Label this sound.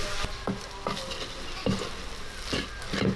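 stirring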